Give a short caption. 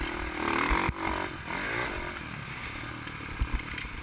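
Dirt bike engine running along a bumpy trail, surging several times as the throttle opens and easing off between. Short knocks and rattles from the bike going over the bumps run throughout.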